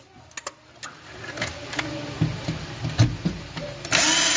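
A few light knocks and clicks of handling, then an electric drill runs steadily for about a second near the end, driving or boring for a screw fixing.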